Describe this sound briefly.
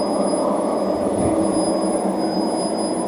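Electric passenger train moving past close by along the platform: a steady rumble of wheels and running gear with a faint low hum.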